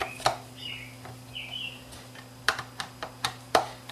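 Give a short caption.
Irregular clicks and taps of a hand screwdriver and metal screws on a plastic fan motor housing as the motor is screwed back together.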